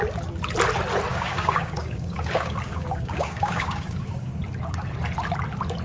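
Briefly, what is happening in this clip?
Water trickling and lapping softly in irregular small splashes over a steady low hum.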